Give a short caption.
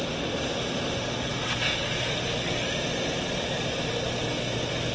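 Light propeller plane's engine droning steadily, heard from inside the cabin with air rushing in through the open side window.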